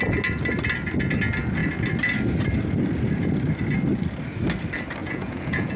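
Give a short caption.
Bicycle rolling over a wooden plank boardwalk: the tyres rumble and knock irregularly across the planks while the bike rattles.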